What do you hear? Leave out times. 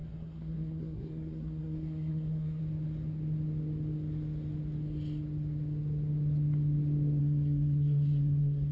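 A steady low droning tone that slowly sinks in pitch.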